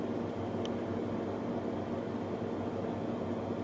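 Steady, even background hum and hiss with no distinct events.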